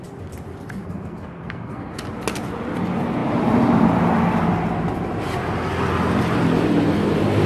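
A motor vehicle's engine passing by, building up from about two seconds in and staying strong through the rest, with a few light clicks in the first few seconds.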